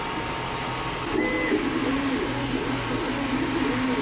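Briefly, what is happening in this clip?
Anycubic Kobra S1 CoreXY 3D printer printing, its motors whining over a steady hiss.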